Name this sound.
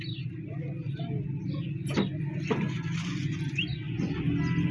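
street ambience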